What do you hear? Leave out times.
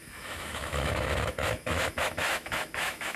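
A mesh running shoe being pulled off a foot by hand.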